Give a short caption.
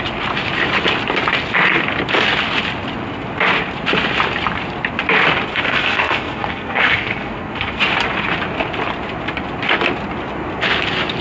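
Loose ice cubes crunching and clattering as they are handled and shifted in plastic coolers.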